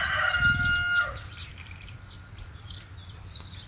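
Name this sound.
rooster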